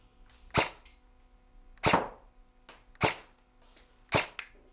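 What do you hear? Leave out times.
VFC Avalon Samurai Edge airsoft electric gun firing single shots on semi-auto.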